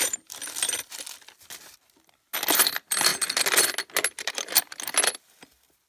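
Loose steel bolts clinking and rattling against each other as a hand rummages through a bin of bolts. The sound comes in two bouts, with a short pause about one and a half seconds in, and dies away near the end with one last click.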